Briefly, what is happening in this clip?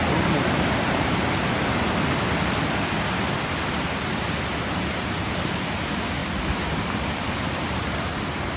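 Sea surf breaking on the rocks at the foot of a cliff, a steady wash, mixed with wind.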